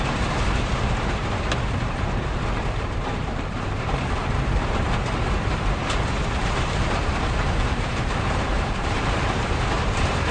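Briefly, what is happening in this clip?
Steady rain falling, over a low, steady rumble of freeway traffic.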